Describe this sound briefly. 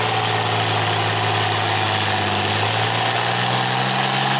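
International Harvester 766 tractor's naturally aspirated diesel engine running at full throttle while pulling the sled, a loud steady drone.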